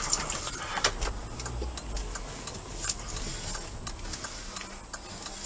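Car turn signal ticking at a regular pace inside the cabin, over a low rumble of the car on the road.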